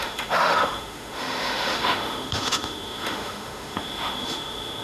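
Steady high-pitched chirring of night crickets, with a short breathy sniff about half a second in and a few light clicks and knocks from handling the camera tripod, power bank and cables.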